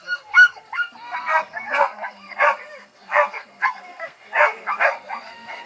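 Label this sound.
dog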